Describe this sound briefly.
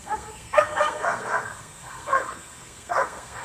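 Pyredoodle puppies barking and yipping.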